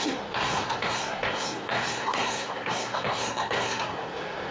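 Chalk scratching across a chalkboard in a quick series of about a dozen short back-and-forth strokes, about three a second, drawing zigzag lines; the strokes stop about four seconds in.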